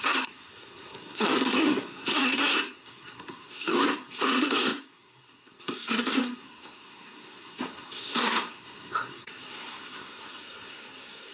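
Cordless impact driver driving screws into pallet boards in about seven short bursts of half a second each, stopping about eight and a half seconds in.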